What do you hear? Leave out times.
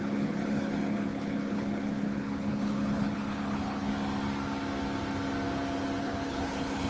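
Outboard motor of a freshly tuned-up 2003 Pioneer 175 boat running steadily under way at about 30 mph, a loud even drone.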